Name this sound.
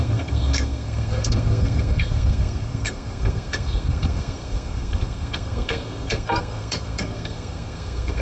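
wood lathe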